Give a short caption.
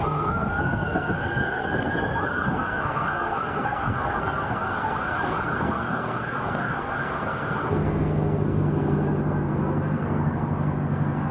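Fire department emergency vehicle siren on wail.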